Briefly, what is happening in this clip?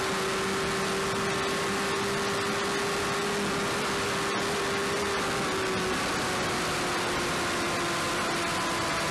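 Inline-four engine of a Suzuki GSX-R sportbike running at high revs in sixth gear near 290 km/h.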